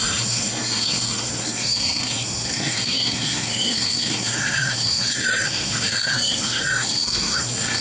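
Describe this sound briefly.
Birds chirping and calling over a steady high insect buzz.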